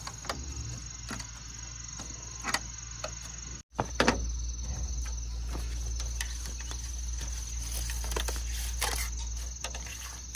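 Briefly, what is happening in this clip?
Scattered sharp clicks and light knocks of binding wire being cut and twisted with pliers against bamboo slats, over a steady high chirring of insects.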